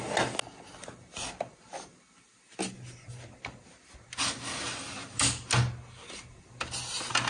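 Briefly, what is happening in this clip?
Small plastic toys being handled on a plastic playset: figures set down with light clicks, and a toy shopping cart scraped and rolled across the plastic floor, in short irregular spells with quiet gaps between.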